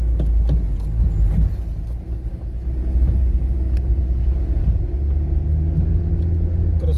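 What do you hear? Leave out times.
A car's engine and tyre noise heard from inside the cabin while driving, a steady low rumble.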